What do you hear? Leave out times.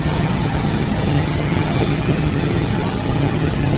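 Hong Kong double-decker electric tram running along its rails, heard on board: a steady rumble that grows gradually louder over the stretch.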